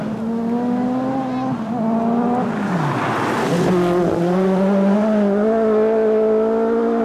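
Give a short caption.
Group B rally car engines running hard at high revs on a gravel stage, the engine note held high for long stretches.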